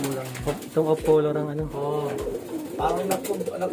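Racing pigeons cooing in the loft cages: several overlapping, drawn-out coos.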